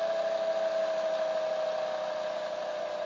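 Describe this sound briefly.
Homemade Bedini-style motor running with a whine made of several tones. The whine slowly falls in pitch and grows quieter as the rotor slows down.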